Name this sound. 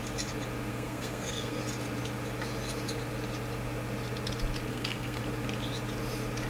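wood scraping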